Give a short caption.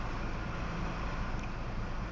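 Lorry engine and cab noise heard from inside the cab while driving: a steady low rumble with road noise.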